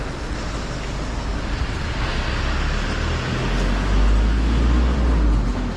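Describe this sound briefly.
Road traffic passing.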